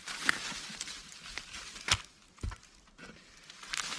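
A few light knocks and rustling as a steel T-post and an upturned T-post driver are handled, the sharpest knock about two seconds in followed by a dull thud.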